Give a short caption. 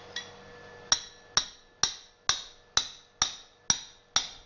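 Blacksmith's hand hammer striking hot steel bar on an anvil: a few scattered knocks.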